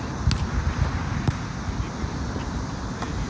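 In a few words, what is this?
volleyball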